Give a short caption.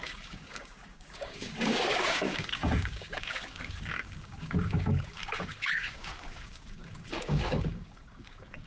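A small bangka being paddled through calm water.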